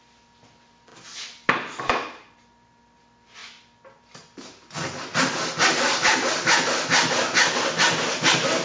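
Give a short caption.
A handsaw cross-cutting wood held in a bench hook: two bouts of quick back-and-forth strokes.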